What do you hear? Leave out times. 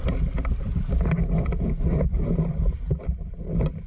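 Water sloshing and splashing around someone moving through a river, mixed with a heavy low rumble and scattered knocks and rustles.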